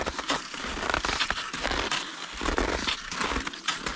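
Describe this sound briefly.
Cross-country skis and poles crunching and scraping through ungroomed snow in uneven, plodding steps, with low thumps as each ski comes down.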